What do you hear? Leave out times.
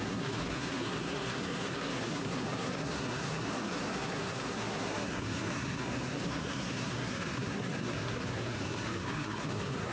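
Motorcycle riding at speed: strong wind rush over the camera, with the Honda CB1000R's inline-four engine running steadily underneath.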